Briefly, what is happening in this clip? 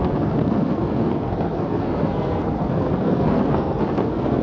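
Steady rush of wind on the microphone of a roofless Milan Mk4 velomobile travelling at about 60 km/h.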